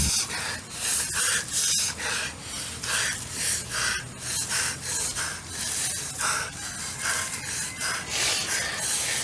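Hands scraping and rustling through dry leaves and soil in short rasping strokes, about two a second.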